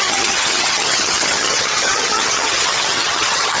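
Steady rushing noise of flowing water, even throughout, with faint distant voices under it.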